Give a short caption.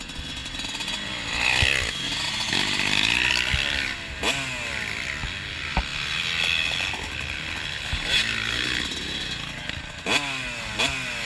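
Dirt bike engine being ridden hard on a motocross track, its pitch rising and falling over and over as it revs up and shifts, with sharp knocks scattered through.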